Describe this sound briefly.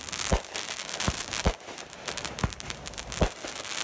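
Brothers 'Blonde Joke' 500-gram consumer firework cake firing shot after shot.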